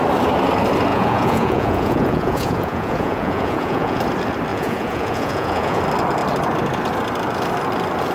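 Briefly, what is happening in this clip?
Passing street traffic.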